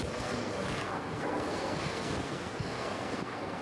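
A steady rushing noise on a clip-on microphone, at about the level of the speech around it.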